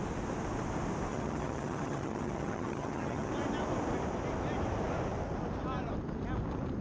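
Steady wind rushing over the camera microphone under an open tandem parachute canopy, with short bits of voice breaking through, more of them near the end.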